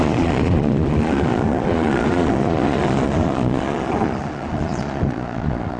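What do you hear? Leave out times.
Nankai electric train running through the station close by.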